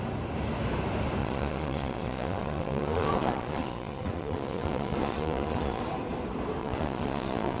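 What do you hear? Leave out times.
Kawasaki R188 subway train running slowly past on the tracks, a steady rumble of wheels and motors with faint wheel squeal that glides in pitch.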